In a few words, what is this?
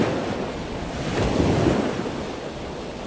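ocean waves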